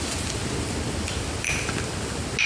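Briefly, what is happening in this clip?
Small plastic container of clay being handled and opened: scattered light clicks and taps of plastic.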